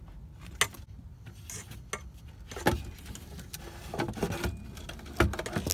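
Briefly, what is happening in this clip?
Keys on a keyring jangling, with many small irregular metal clicks and scrapes, as a keychain tool is worked at the control module on a Secop BD35F refrigerator compressor.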